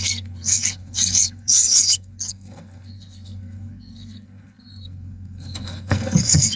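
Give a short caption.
Common myna nestlings begging: shrill, raspy squealing calls in short bursts, over and over.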